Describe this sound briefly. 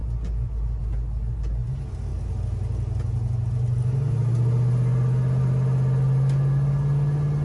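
1970 Chevrolet C-10 pickup's engine and exhaust rumbling, heard inside the cabin while driving.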